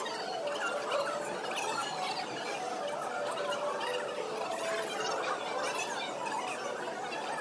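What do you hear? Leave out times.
High, squeaky chattering voices that overlap continuously without clear words, sounding like sped-up speech.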